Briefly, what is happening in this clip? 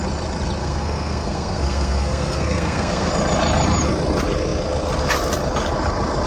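Steady low rumble of a car engine idling at a closed level-crossing barrier, over outdoor ambience.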